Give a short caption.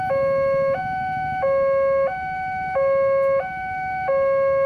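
Railway level-crossing warning alarm sounding a steady two-tone chime, alternating high and low over and over.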